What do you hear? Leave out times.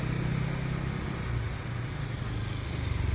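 Scania K410CB tri-axle coaches driving past one after another, their diesel engines running and tyres on the road.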